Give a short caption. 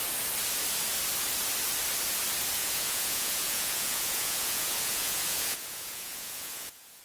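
Steady radio static hiss from an RTL-SDR receiver's demodulated audio, tuned to 433.92 MHz in USB mode with no signal.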